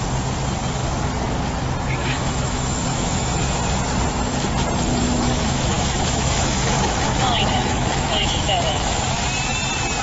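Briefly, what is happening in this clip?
Brushless electric motor of an FMS 1100 mm P-51 Mustang RC plane taxiing over grass at low throttle.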